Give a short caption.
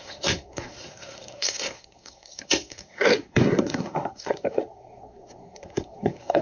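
Hands squishing, pressing and stretching glossy green slime, giving sticky clicks, pops and crackles at irregular intervals.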